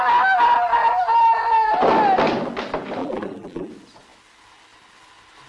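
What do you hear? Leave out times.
A man wailing loudly without words.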